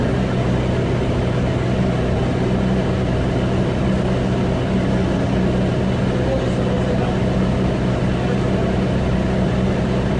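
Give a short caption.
Steady idle of a New Flyer C40LF city bus's CNG engine, heard inside the cabin while the bus stands at a stop, with an even low hum.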